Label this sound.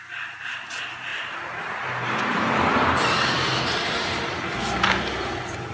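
background noise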